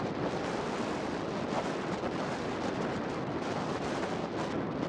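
Strong wind buffeting the microphone over heavy surf breaking on the beach, a steady roar with no clear bird calls.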